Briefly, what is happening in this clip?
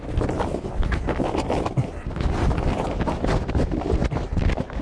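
Heavy grow-tent fabric with a reflective lining rustling and flapping as it is unfolded and spread out across a tile floor, with irregular knocks and footsteps as it is handled.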